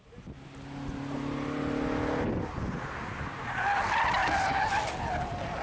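Slalom car's engine held at steady revs, cutting off about two and a half seconds in, then the tyres squeal hard through a corner for about two seconds.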